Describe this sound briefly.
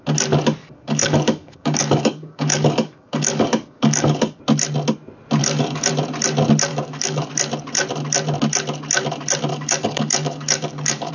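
Industrial sewing machine with a wheel presser foot stitching through leather: short stop-start runs of rapid needle strokes.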